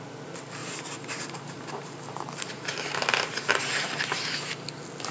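Paper pages of a printed user's manual rustling as they are handled and turned, loudest about three seconds in.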